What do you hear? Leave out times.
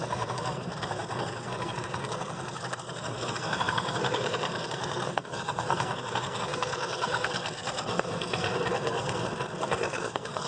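Scroll saw running, its fine blade reciprocating rapidly as it cuts an inside line through quarter-inch wood.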